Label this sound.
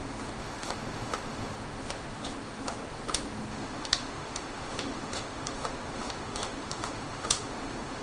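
camera knob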